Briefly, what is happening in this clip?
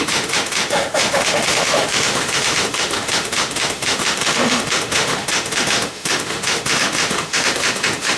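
Keys and typebars of a 1960 Smith-Corona Galaxie manual portable typewriter clacking in rapid, steady typing.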